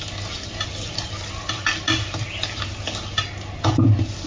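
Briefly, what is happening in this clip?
Soft, loose maida dough being mixed and squeezed by hand in a stainless steel bowl, with a few short knocks as the hand and bowl strike the steel.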